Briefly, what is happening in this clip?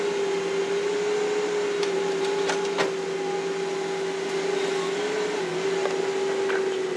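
Hitachi Zaxis 200-5G excavator running with a steady whine from its diesel engine and hydraulics as the boom and bucket move out to grab a log.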